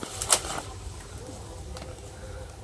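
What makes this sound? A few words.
bamboo pole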